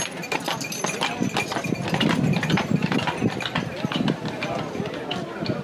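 Shod hooves of a team of draft horses clip-clopping on a paved road as they pull a wagon past, the strikes quick and irregular and thinning out near the end, with people's voices over them.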